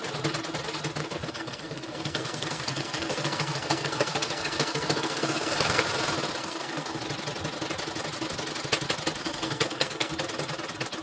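Computerized household embroidery machine stitching a design, a steady rapid clatter of needle strokes with a steady hum from its motor.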